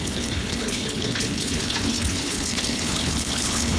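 Ring-shaped donut dough frying in hot oil in a pan: a steady sizzle with many fine crackles, growing slightly louder.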